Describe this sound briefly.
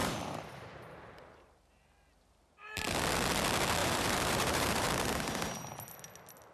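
A line of eight belt-fed machine guns firing together in sustained bursts.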